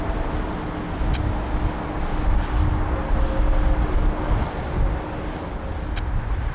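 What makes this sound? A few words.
airliner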